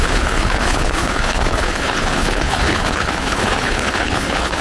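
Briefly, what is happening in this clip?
Steady, even hiss of rushing water from a muddy stream in flood after heavy rain.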